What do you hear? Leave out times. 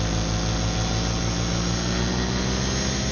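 Paramotor engine and propeller running close up in flight, a steady buzzing drone.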